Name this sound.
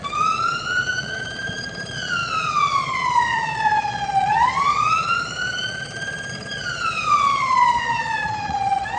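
siren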